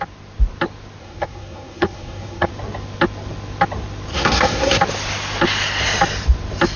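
Clock ticking steadily, a little under two ticks a second, over a low hum. A soft rushing noise swells for a couple of seconds around the middle.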